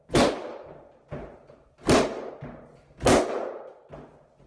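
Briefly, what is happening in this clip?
Latex party balloons bursting one after another as they are stomped underfoot.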